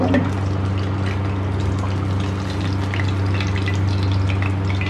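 Oil sizzling around masala-coated fish frying in a kadai, the crackle growing busier after about two and a half seconds, over a steady low hum.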